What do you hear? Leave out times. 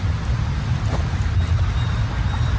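Steady hiss of light rain falling on wet pavement and puddles, over a low rumble.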